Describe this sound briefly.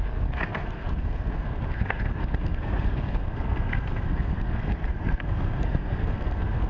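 Wind buffeting the microphone of a camera on a mountain bike descending a snowy trail at speed.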